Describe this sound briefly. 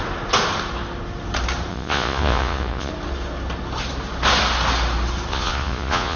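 Hand disassembly of a cut-open LCD screen on a metal workbench: repeated clatter, knocks and scraping of the screen's sheet-metal and plastic parts, over a steady low hum.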